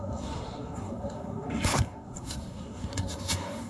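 A brief rustle that ends in a sharp thump about two seconds in, followed by a few faint clicks, over a steady low background hum.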